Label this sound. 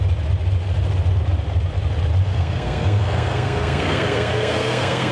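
drag car engine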